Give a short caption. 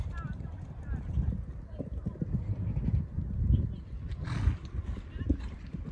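Horse cantering on a sand arena: a run of dull, irregular hoofbeats on the soft footing, with other horses' hooves working nearby.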